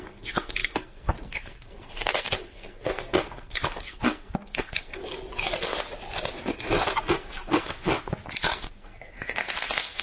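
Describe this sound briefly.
Close-miked biting and chewing: a woman crunching through purple bars coated in green powder. Sharp crunches come at irregular intervals between softer chewing.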